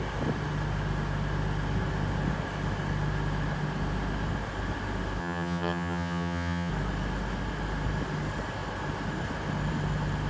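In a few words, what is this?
diesel train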